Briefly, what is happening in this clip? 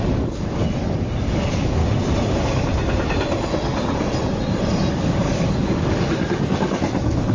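Intermodal freight cars, trailers on flatcars and double-stacked containers in well cars, rolling past close by. The wheels rumble steadily on the rail with a clickety-clack over the joints, and faint wheel squeal comes and goes.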